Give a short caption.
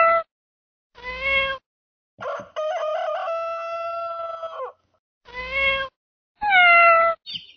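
Cat meows and a rooster crowing.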